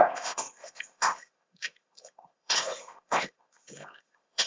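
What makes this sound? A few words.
colander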